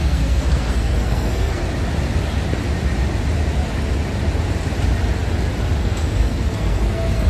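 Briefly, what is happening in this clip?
Steady city street noise: a low rumble of road traffic, with a few faint ticks.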